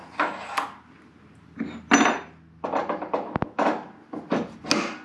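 Steel snowblower drive pulleys being slid onto a Predator 305cc engine's crankshaft and handled: a string of sharp metal clinks and clanks, some with a short ring.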